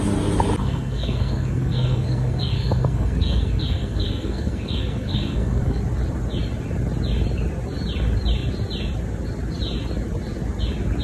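A small bird chirping over and over: short, high chirps that each slide down in pitch, about two a second and unevenly spaced, with a low steady rumble underneath.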